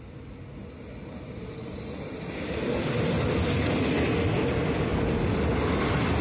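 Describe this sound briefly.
A diesel express passenger train of State Railway of Thailand runs through the station close alongside the platform.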